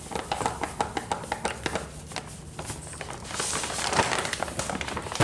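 Plastic bag of citric acid granules crinkling and rustling as the granules are poured out of it into a stainless steel bowl of warm water, a dense run of small crackles that grows louder about three and a half seconds in.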